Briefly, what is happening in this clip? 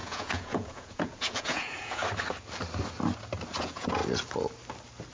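Handling noise from a carpeted trunk side trim panel being pulled and tucked behind plastic trim: felt carpet rustling and rubbing against hard plastic, with scattered clicks and light knocks.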